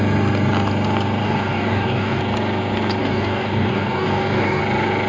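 Plasma arc welding machine running on a longitudinal seam: a steady electrical hum, with a faint tone that slowly rises in pitch from about a second in.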